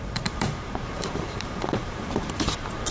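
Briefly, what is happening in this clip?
Handling noise from the camera being picked up and repositioned.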